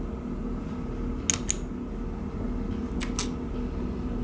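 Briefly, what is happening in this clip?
Plastic spudger tapping and prying at small parts inside a Xiaomi Mi 9 phone: a few sharp small clicks.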